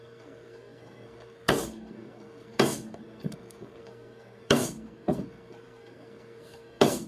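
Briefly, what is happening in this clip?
A wood chisel being hammered into a hardwood stool seat to chop a mortise.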